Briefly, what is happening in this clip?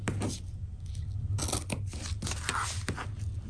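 Fabric scissors snipping through interfaced fabric, with rustling, scraping and handling of fabric pieces on a cutting mat: a scatter of short sharp clicks and rustles throughout.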